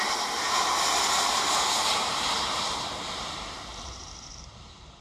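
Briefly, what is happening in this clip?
Airbus A320-232 jet airliner's IAE V2500 turbofans at takeoff thrust on the takeoff roll.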